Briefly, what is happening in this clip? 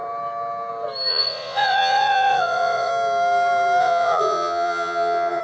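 Female Canadian/Rocky Mountain gray wolf howling.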